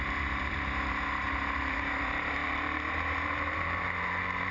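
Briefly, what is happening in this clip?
BMW R1200S boxer-twin engine running hard while the bike laps a circuit.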